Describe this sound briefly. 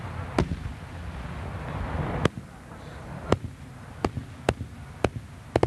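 Daytime aerial fireworks: an irregular, rapid string of sharp bangs from shells bursting in the sky.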